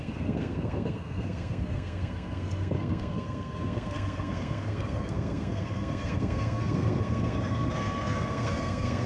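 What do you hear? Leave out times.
Diesel switcher locomotive running slowly past, its engine rumbling steadily and growing louder as it comes closer, with clicks from the wheels on the track.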